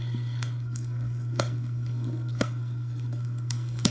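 A few sharp clicks and light crinkles as a heavily taped cardboard shipping box is worked open by hand, over a steady low hum.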